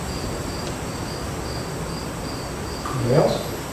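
A cricket chirping steadily in an even series of high chirps, about two to three a second. A person's voice is heard briefly near the end.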